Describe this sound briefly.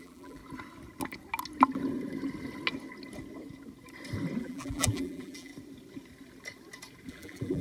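Pool water churning as heard underwater by a submerged microphone.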